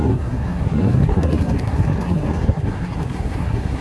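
Wind buffeting the microphone, a gusty low rumble, with faint short chirps and distant voices in the background.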